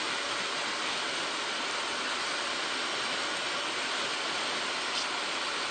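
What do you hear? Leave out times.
Vacuum cleaner running, its hose nozzle sucking over carpeted car floor mats: a steady rushing noise with a faint high whine.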